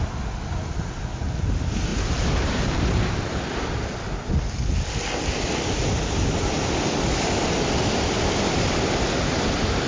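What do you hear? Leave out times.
Surf breaking and washing up a beach, rising and falling in repeated swells, with wind buffeting the microphone.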